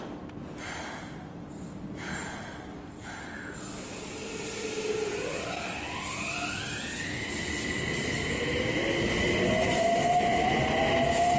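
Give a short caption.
Toei 6300-series subway train pulling out of the station: after a few clicks, its inverter drive sets up a whine that sweeps up in pitch, the swirling sound known as the 'tornado inverter'. Rising motor tones and wheel noise build as the train accelerates away.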